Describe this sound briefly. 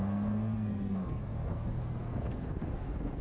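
A small convertible's engine revved hard and shifted as the car is driven fast, with wind and road noise in the open cockpit. Tires squeal in several bursts through the corners.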